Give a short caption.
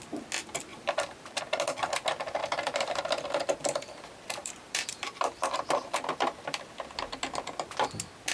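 Screwdriver working screws out of the plastic frame of a Philips espresso machine: runs of quick clicking and scraping, with a few sharp plastic knocks as parts are handled.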